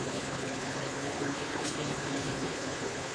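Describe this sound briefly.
Bicycle rollers spinning under a mountain bike's tyres as the rider pedals.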